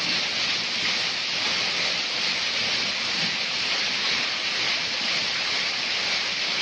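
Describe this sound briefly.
Heavy rain pouring down, with runoff from a roof edge splashing onto the ground, a steady hiss.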